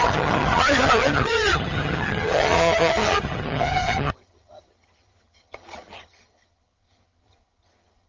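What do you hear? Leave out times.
Loud rushing water and wind with people yelling as a small passenger boat is hit by a breaking wave.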